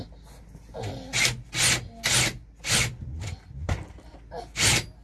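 A run of short, loud scraping strokes on wood, about two a second. They start about a second in and stop near the five-second mark.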